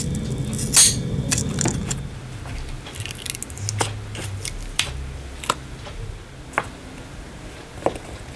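Scissors snip through double-sided adhesive tape with one loud, sharp click about half a second in, followed by scattered light clicks and taps of the tape and small parts being handled.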